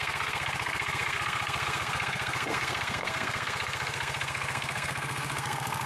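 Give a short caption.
SSR Bison 400U utility vehicle's engine idling steadily.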